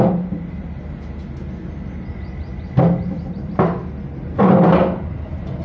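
A wooden chair being pulled up and sat on: a scrape at the start, two short knocks about two and a half and three and a half seconds in, and a longer scrape about four and a half seconds in, over a steady low hum.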